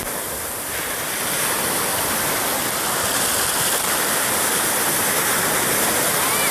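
Sea surf breaking and washing up the sand, a steady rush of water that grows louder from about half a second in.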